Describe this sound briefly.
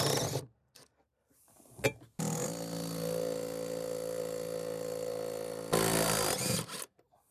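Cordless power tool spinning an 18 mm socket to remove the passenger seat's mounting bolts, in four separate runs with short pauses between: the first and last runs are the longest.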